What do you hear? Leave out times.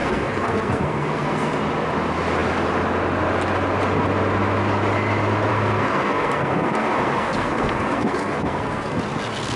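BMW 1M's twin-turbo inline-six running while driving, heard from inside the cabin with road noise.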